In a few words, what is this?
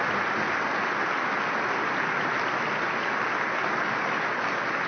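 audience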